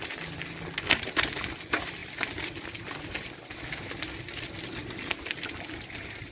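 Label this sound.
motorcycle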